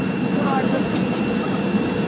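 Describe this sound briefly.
Cabin noise of an Embraer 170 taxiing on the ground: the steady rumble of its General Electric CF34-8E turbofans with a thin, steady high whine and a low hum.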